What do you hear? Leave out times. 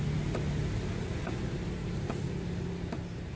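Scattered sharp metal clicks of a screwdriver working the hose clamp on a Ford Ranger's turbo air inlet hose, over a steady low engine hum.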